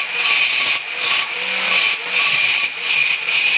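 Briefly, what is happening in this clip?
Small angle grinder grinding a weld on a steel pipe, its disc whining steadily against the metal, with a few brief dips in loudness as it is eased off and pressed back in.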